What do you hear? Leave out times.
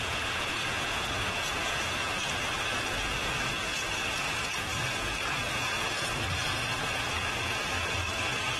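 Swimming-pool water splashing and lapping against the wall below the starting block, with swimmers' splashing fading as they swim off down the lanes. Irregular low rumbles of wind on the microphone come and go.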